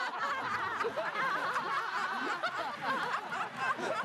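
A studio audience and panel laughing together, many voices overlapping in a steady wave of laughter after a punchline.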